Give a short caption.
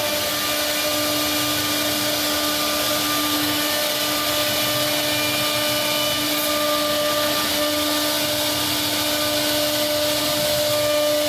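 CNC router spindle running at steady speed while its bit cuts a decorative profile groove into a solid wood panel: a constant high whine over an even hiss of cutting.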